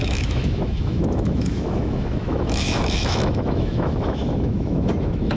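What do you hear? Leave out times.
Heavy wind buffeting on the microphone over sea wash.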